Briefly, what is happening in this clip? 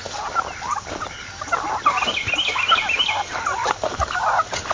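A flock of chickens clucking and calling, with a white tom turkey gobbling among them. The calls come in short, scattered runs.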